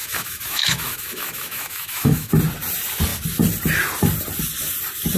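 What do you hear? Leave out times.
Rubbing and scraping on a dirty surface, with a few soft knocks, as the dirt is wiped off.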